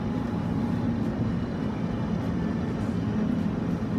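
Steady low rushing noise of a tiered stainless-steel seafood steamer pot boiling hard and venting steam.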